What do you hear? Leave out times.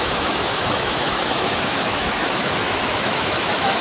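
Waterfall plunging into a pool: a steady, even rush of falling water.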